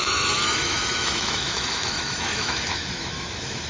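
Radio-controlled model autogyro's motor running at high speed, a steady high whine that rises slightly in pitch at first and then grows gradually fainter.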